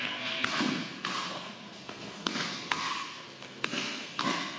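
Pickleball rally: paddles striking a plastic pickleball, about six sharp pops at uneven spacing as the ball goes back and forth.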